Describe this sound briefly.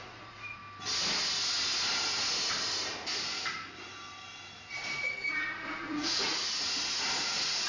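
An air-driven automatic cup washing, filling and sealing machine running.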